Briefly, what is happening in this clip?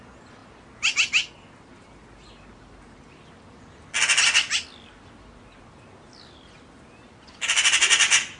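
Eurasian magpies chattering.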